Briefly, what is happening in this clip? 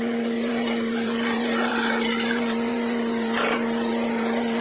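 Wood lathe running with a steady motor hum while a gouge cuts a spinning cast-resin disc.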